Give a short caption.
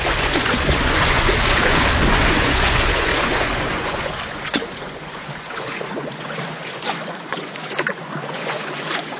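Creek water rushing and splashing against a kayak's hull, with small splashes throughout.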